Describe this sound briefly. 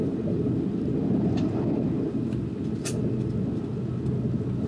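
Moving train heard from inside the carriage: a steady low rumble of the running train, with a few light ticks and rattles.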